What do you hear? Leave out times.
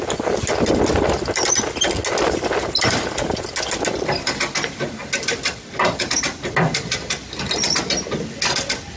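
A chain winch pulling an old car up a steel-grated ramp onto a car-hauler trailer.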